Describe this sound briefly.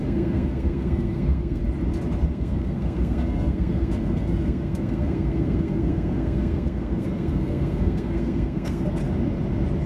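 Cabin noise of a Boeing 737-800 taxiing, heard from a seat over the wing: its CFM56-7B engines at low taxi power and the rolling airframe give a steady low rumble with a constant hum and a faint high whine, holding level with no spool-up.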